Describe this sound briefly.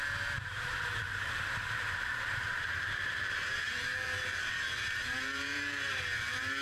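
The 500cc two-stroke engine of a 1981 Arctic Cat El Tigre 6000 snowmobile running hard at race pace.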